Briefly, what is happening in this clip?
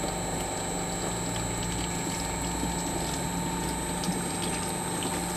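Electric paper shredder running steadily with a constant whine while hot water pours and trickles through its cutters, which are gummed with sticky goo from a shredded Stretch Armstrong toy; small scattered clicks throughout.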